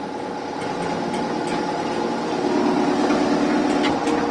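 Sailing yacht's engine running steadily at low speed, heard on board, with a brief knock about four seconds in.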